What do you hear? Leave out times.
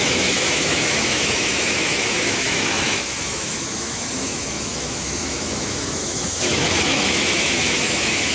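Sapphire Scientific 870 truckmount carpet-cleaning wand drawn over carpet: steady vacuum suction rushing through the wand.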